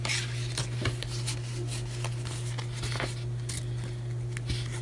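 Pokémon trading cards being handled, with faint rustling and several small clicks over a steady low hum.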